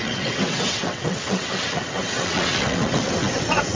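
Steam locomotive running, with steam hissing and the wheels clattering on the rails.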